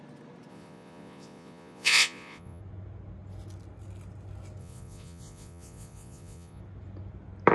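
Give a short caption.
Metal skewers and a fork clinking against a wire cooling rack and sheet pan as grilled chicken is slid off the skewers.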